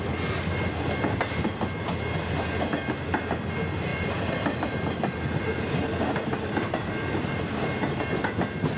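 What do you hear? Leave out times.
Freight train of continuous welded rail cars rolling past, its wheels clattering and clicking steadily over the track.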